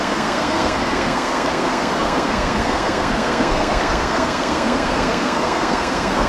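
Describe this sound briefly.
Mountain stream water rushing steadily, an even wash of noise with no distinct events.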